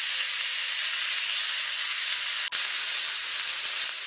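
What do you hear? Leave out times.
Thin slices of hanwoo beef sizzling steadily on a hot ridged grill pan over a gas burner.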